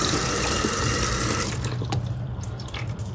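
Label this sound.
water tap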